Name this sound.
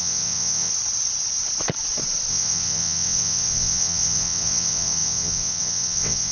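ball kick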